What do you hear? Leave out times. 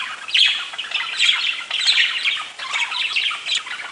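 Pet budgerigars (budgies) chirping and warbling without a break, a dense chatter of short calls with frequent sharp, higher chirps standing out.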